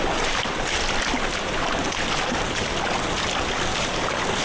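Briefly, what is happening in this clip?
Ocean surf with water splashing around legs wading through shallow breaking waves, full of sharp clicks and splashes.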